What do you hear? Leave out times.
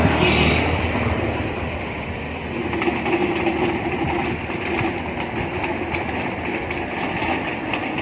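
A motor vehicle passing.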